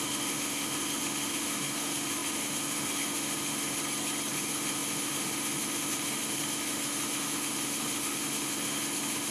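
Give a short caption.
Twin-cylinder model marine steam engine running steadily.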